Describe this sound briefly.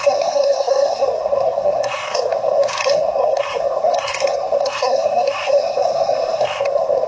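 Huina RC excavator's electric motors and gearboxes whining in short stop-start runs as the arm and turret move, with brief bursts of harsher gear noise now and then.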